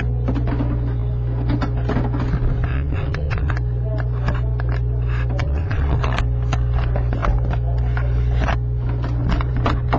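Irregular clicks, knocks and scrapes from a Logitech webcam being handled and repositioned, picked up close by its own microphone, over a steady low hum.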